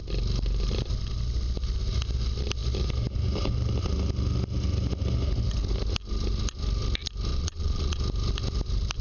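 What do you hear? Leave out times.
Inflatable hovercraft running at speed over snow, its engine and propeller fan making a loud, steady, low drone close to the hull.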